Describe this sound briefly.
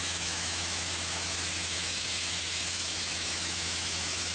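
Dry ice blasting nozzle spraying high-pressure air and dry ice pellets at a painted ceiling to strip the paint, a loud steady hiss. Under it runs a steady low hum.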